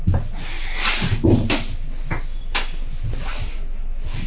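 A few sharp knocks and clicks in a small metal-lined train washroom, the loudest about one and a half seconds in, with a brief rustle just before it.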